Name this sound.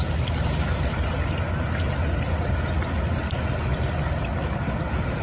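ferry engine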